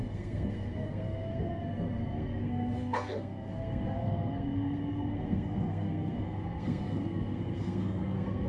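E721-0 series EMU's Mitsubishi IGBT VVVF inverter and traction motors, heard from inside the car, whining with tones that climb slowly as the train gathers speed, over a steady low rumble. A single sharp clack comes about three seconds in.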